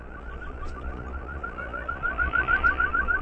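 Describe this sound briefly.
Jet airliner passing low overhead on landing approach.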